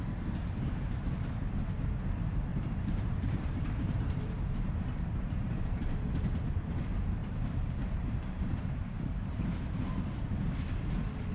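Freight train cars (coal hoppers, a flatcar and a caboose) rolling past: a steady low rumble of steel wheels on the rails, with faint clicks.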